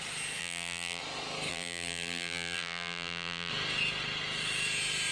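Portable generator running steadily, a constant low hum.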